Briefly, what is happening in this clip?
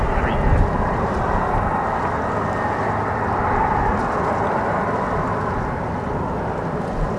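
Airbus A310-304's twin General Electric CF6-80C2 turbofans running at taxi power as the jet rolls onto the runway and lines up.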